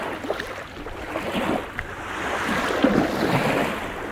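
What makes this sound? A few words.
sea waves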